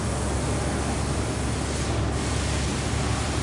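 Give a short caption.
Steady hiss and low hum of factory machinery.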